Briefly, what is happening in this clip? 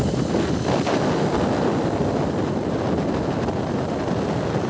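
Wind rushing over the microphone of a moving motorcycle.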